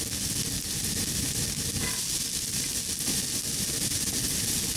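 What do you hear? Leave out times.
Fire burning steadily: a continuous hiss of flames over a low rumble.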